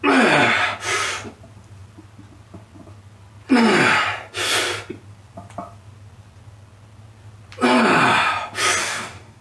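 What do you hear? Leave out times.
A man's heavy effort breathing through barbell front squat reps.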